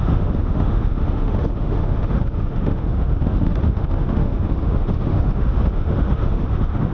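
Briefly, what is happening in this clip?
Car driving at speed on a race circuit, heard through a camera mounted on the outside of the body: heavy wind buffeting on the microphone over tyre and engine noise, steady throughout.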